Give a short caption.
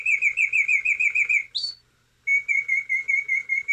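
Mechanical singing-bird automaton: a bellows-driven multi-pitch whistle pipes a birdsong tune.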